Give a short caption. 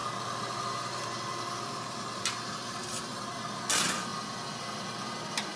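Pittsburgh lock-forming machine running steadily with a constant hum as a sheet-steel panel is fed through its rolls to form a Pittsburgh seam, with a few sharp metallic clicks from the sheet.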